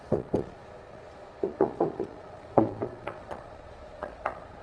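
A series of about a dozen short, light knocks or taps at uneven spacing, several coming in quick pairs.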